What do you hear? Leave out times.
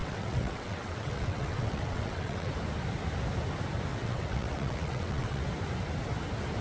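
Wind buffeting the microphone: a steady rushing noise with a strong, fluttering low rumble.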